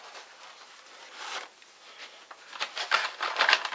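Carded blister packages of toy cars being gathered up and handled: a brief rustle about one and a half seconds in, then a quick run of plastic-and-card clicks and scrapes near the end.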